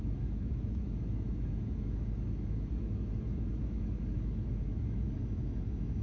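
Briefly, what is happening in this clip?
Steady jet airliner cabin noise on final approach, from a Boeing 737's engines and the airflow past the fuselage, heard from a window seat over the wing. It is a constant low drone with no change in thrust.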